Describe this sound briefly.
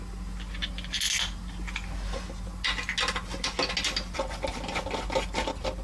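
Hard plastic toy-kit parts clicking and clattering as they are handled and pushed together.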